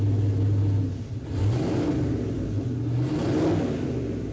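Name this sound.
car engine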